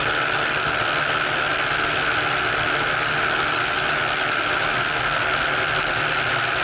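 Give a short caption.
Ultralight trike's engine running at a steady cruise in flight, a constant unbroken drone mixed with the rush of air past the wing-mounted microphone.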